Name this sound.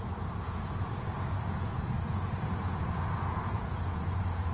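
background noise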